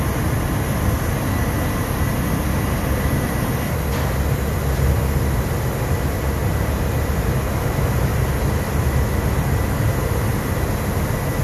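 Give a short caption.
Steady machinery drone of a ship's engine room, engines running continuously at sea, with a faint steady high tone over it.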